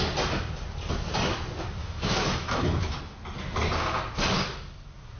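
Inside a moving KTM-19 tram car: a steady low running hum with a series of about six loud clattering knocks and rattles as the car rides over the track, easing off near the end.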